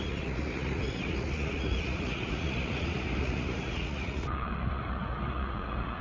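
Wind rumbling on the microphone over breaking surf, with seabirds calling again and again over the water in the first half. About halfway through the calls stop and a faint steady whine runs on under the wind.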